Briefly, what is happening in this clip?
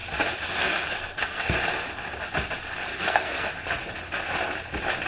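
Aluminium foil crinkling and crackling as a sheet is folded and rolled by hand into a long strip, with sharper crackles now and then.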